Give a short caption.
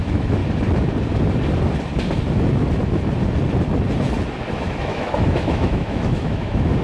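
Running noise of an LHB passenger coach at speed, heard from the coach itself: a steady rumble of wheels on rail with a few sharp clicks from rail joints.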